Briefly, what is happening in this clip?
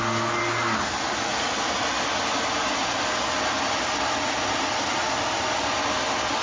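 Bagless upright vacuum cleaner running steadily.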